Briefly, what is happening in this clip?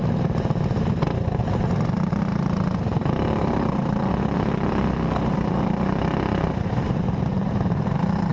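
Racing kart's clone engine, a small single-cylinder four-stroke, running steadily, heard close up from the kart itself, with no big revving up or down.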